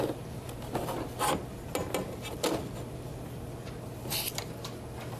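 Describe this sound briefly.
Pen stroking across paper and a ruler sliding and being set down on it: a handful of short, irregular scratching and rubbing sounds over a steady low room hum.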